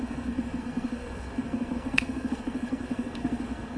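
Steady low buzzing hum with a rapid flutter, background noise on the recording, with two faint clicks about two and three seconds in.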